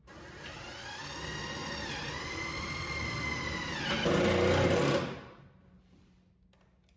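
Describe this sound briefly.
Cordless drill-driver running in two long runs, its motor pitch dipping and rising under load as it drives a hose-clamp screw on the engine's air-intake coupler.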